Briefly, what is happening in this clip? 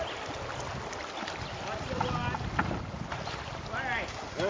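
River water rushing and rippling steadily around a bamboo raft being poled through a shallow current, with faint voices in the background.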